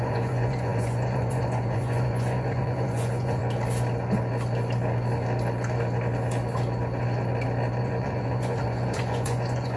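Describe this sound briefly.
Steady bubbling and trickling of running aquarium water over a constant low hum of its pump, with a few faint crinkles and taps as packing material and fish bags are handled.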